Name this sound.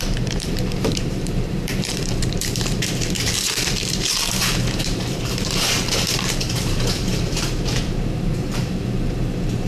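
foil wrapper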